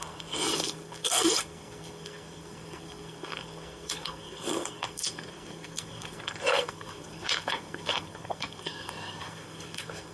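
Someone eating green-lipped mussels in spicy sauce: two short breathy sounds about half a second in, then scattered sharp clicks and smacks of chewing.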